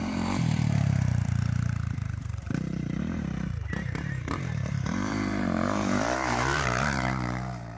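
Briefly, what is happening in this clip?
Dirt bike engines revving up and down as the bikes ride and climb a dirt hill, the pitch rising and falling with each burst of throttle.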